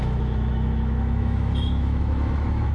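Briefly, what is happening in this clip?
An auto rickshaw's engine runs under way, its drone rising and falling as it speeds up and slows through traffic, heard from inside the open cabin. Vehicle horns toot several times.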